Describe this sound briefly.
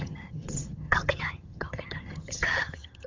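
ASMR whispering close to a microphone, broken by many quick small clicks.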